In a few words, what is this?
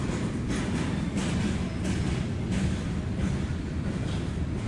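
freight train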